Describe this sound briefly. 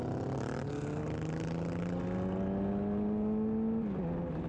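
Motorcycle engine accelerating on the road, its pitch climbing steadily.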